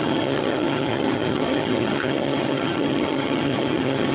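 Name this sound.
paintbrush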